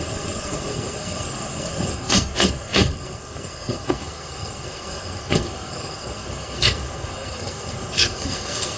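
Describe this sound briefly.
Sharp knocks of bamboo being worked on during building.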